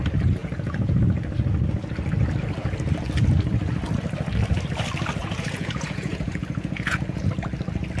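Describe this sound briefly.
Seawater lapping and trickling among shoreline rocks.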